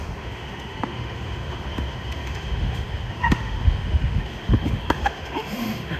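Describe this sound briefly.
Tennis rally.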